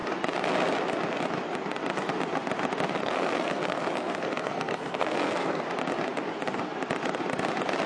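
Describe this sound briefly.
Fireworks display: a dense, unbroken run of many overlapping pops and crackles from bursting aerial shells and fountains, with no pauses between them.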